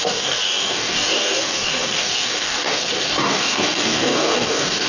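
Food frying in oil in a pan with a steady sizzle. A few sharp clinks of utensils or dishes come near the middle.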